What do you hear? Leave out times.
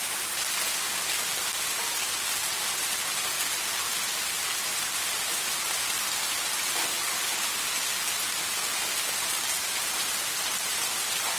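Steady rain falling, an even hiss throughout.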